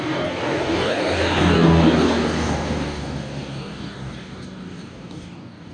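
A truck driving past on the road: low engine hum and tyre noise swelling to its loudest about one and a half seconds in, then fading away.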